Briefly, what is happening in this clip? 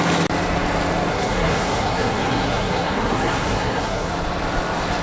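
Valtra T214 tractor's six-cylinder diesel engine running steadily under load while it pulls a plough through the field.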